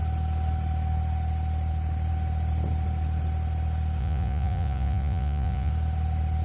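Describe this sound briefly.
Passenger boat's engine running steadily: a deep, even hum with a thin steady whine above it.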